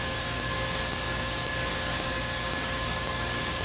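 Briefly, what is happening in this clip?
Steady cabin drone of a Cessna 172N's four-cylinder Lycoming engine and propeller in flight, with a thin constant high whine over it.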